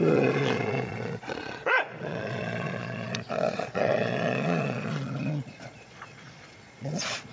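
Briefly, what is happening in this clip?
Dogs growling and whining at each other in a tense standoff.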